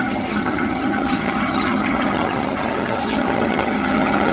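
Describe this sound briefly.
Oil rain lamp running on water: steady fine pattering and trickling as drops run down the lines and fall into the brass basin, over a low steady hum from its small recirculating pump.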